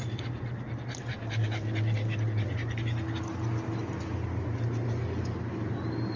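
A black pug panting, over a steady low hum.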